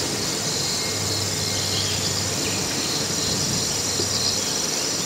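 Insects trilling in a steady, high-pitched chorus, with a single sharp click at the very end.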